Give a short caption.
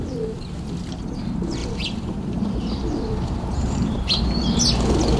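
Garden birds calling.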